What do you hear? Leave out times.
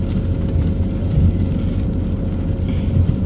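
Car running at low speed, heard from inside the cabin: a steady low rumble of engine and road noise with a faint steady hum above it.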